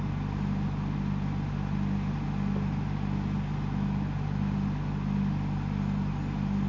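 A motor running steadily: a low, even hum with a slight pulsing in its upper tone.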